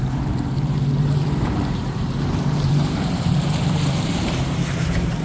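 A steady low engine hum holding one even pitch throughout, with wind buffeting the microphone.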